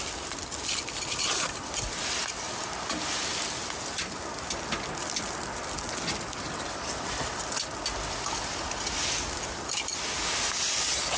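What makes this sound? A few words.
wood fire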